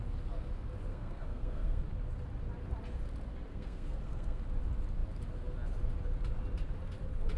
amsterdam, köningsplein, tram stop
a tram leaving the tram stop ringing a bell sign. international tourists crossing the street
international city scapes - social ambiences and topographic field recordings
6 July 2010, 16:46